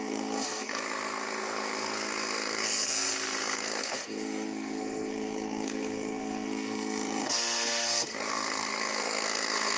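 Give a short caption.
MakerBot Cupcake CNC 3D printer's stepper motors whining steadily as the extruder lays down a raft.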